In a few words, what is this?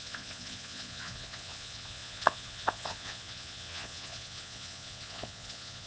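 knife chopping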